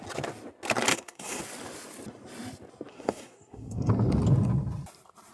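Blanket and clothing rustling as someone moves about, then a Hyundai Starex van's side door is pulled open with a low rumble lasting about a second and a half, the loudest sound, followed by a short knock.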